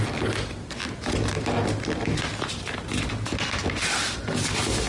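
A sheet of paper being folded into a dart paper airplane's wing and creased by hand, with paper rustling and crinkling, short clicks and scrapes as the fingers press along the fold, and a longer swish about four and a half seconds in.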